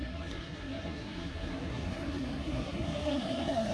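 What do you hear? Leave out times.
Train running at a station.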